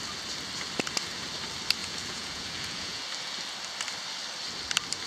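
Steady rain hiss with a few sharp taps of drops striking something close, scattered through it.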